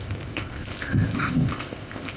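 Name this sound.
puppy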